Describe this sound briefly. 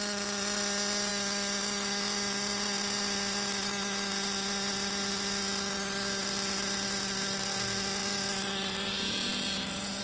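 Small nitro glow engine of a 1/8-scale RC buggy running steadily on the stand at a fast, even, high-pitched idle while being broken in.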